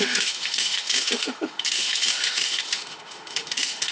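Rapid, irregular light clicking and rattling of small hard parts being handled, pausing briefly about three seconds in.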